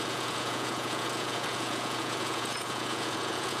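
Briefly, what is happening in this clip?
Belt/disc sander motor running steadily, used as a lathe to spin a PVC workpiece while a hand-held parting tool cuts into the plastic.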